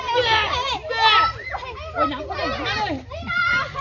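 A group of young girls shouting and cheering together, several high-pitched voices overlapping without a break.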